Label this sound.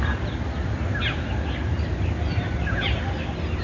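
birds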